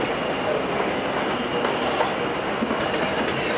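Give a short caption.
R68 subway car running at speed, heard from inside the car: a steady rush and rumble of wheels on rail with faint, irregular clicks.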